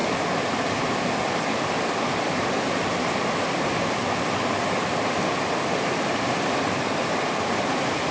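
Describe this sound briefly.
Shallow mountain river rushing over a stony riffle: a steady, even rush of flowing water.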